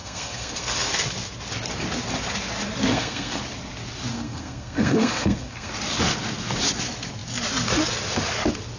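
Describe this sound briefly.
Handling noise close to the microphone: irregular rustling and scraping with scattered light knocks as the bisque doll and its dress are moved about.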